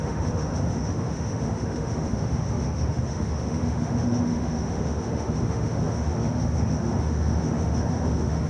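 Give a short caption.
Crickets chirping in a steady, fast-pulsing trill, over low background noise.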